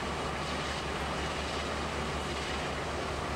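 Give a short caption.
Class 52 Western diesel-hydraulic locomotive D1041's twin Maybach engines running steadily at the platform.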